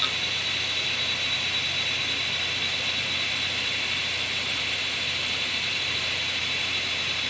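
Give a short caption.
Opened 6 GB hard drive running with its cover off during a full format: a steady high whine from the two spinning platters and spindle motor.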